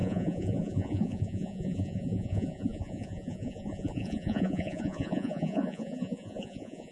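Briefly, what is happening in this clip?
Muffled underwater rushing and gurgling water noise.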